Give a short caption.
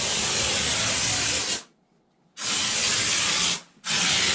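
Kraken canned spray foam insulation fired through a foam applicator gun, hissing loudly in bursts that start and stop sharply as the trigger is pulled and released.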